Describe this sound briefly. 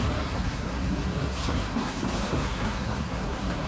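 Freight train of refrigerated juice boxcars rolling past: a steady rumble of steel wheels on rail, with scattered clicks and knocks as the wheels cross rail joints.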